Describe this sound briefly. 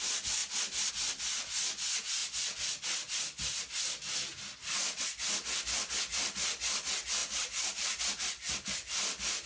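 A hand-held drywall sander with a replaceable sanding pad scrubbing back and forth over a dried spackle patch on drywall. The sanding strokes are quick and even.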